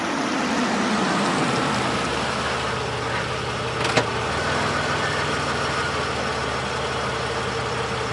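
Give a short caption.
1991 Oldsmobile Cutlass approaching and growing louder.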